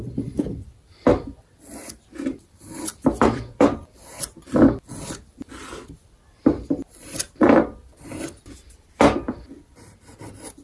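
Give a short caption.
Carpenter's pencil scratching lines onto wooden blocks along a steel square, with short scrapes and knocks as the square and the blocks are moved and set down on a metal table-saw top. The sounds come one at a time with quiet gaps between them.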